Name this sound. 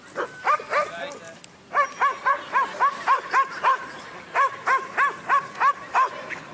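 dog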